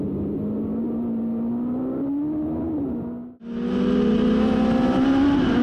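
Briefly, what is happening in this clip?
In-car sound of Legends race cars' Yamaha four-cylinder motorcycle engines at racing speed, the engine note rising and falling with throttle and gear changes.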